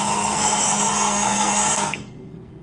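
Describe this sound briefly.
Small battery-powered portable USB blender motor whirring as it spins its blade through mandarin juice.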